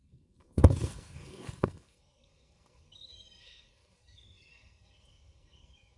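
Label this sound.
handling noise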